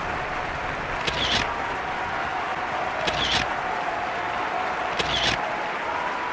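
Audience applauding steadily, with brief louder swells about every two seconds.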